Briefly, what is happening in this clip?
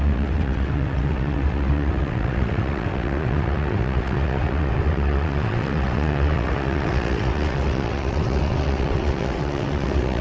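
MTR M-Train heard from inside the car, running with a steady low rumble of wheels and traction equipment as it leaves the platform and enters the tunnel.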